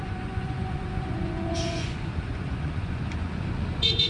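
Hino RK8 R260 tour bus running at low speed as it creeps out of a driveway, a steady engine rumble with a short hiss of released compressed air about two seconds in. A brief high beep near the end.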